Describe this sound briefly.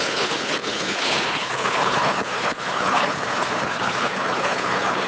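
Paramotor engine and propeller running in flight under heavy wind rush on the microphone.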